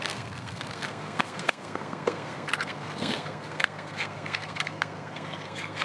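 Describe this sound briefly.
Rustling, scraping and crackling as fire-starter sticks are handled and pushed into the vent openings of a charcoal-filled konro grill. The noises are irregular.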